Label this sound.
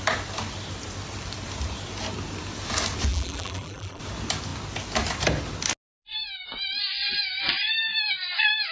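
cat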